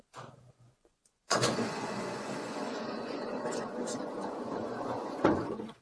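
A sliding lecture-hall blackboard panel rolling along its track for about four seconds, starting suddenly and ending with a thump as it hits its stop.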